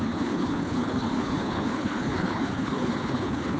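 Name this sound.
freight train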